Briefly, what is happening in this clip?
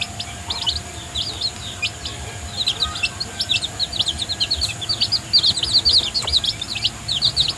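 A brood of young chicks peeping without pause.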